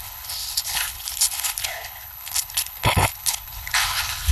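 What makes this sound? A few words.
rooster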